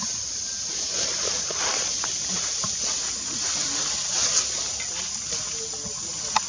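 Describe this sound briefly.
Outdoor forest ambience: a steady high-pitched drone, with faint scattered rustles and soft sounds from the monkeys.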